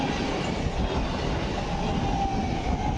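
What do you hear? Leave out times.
Modern ICF-built Medha AC electric multiple unit (EMU) local train passing at speed close by: a steady rumble of wheels on rail with a rhythmic clickety-clack over the rail joints, and a faint whine that comes and goes several times.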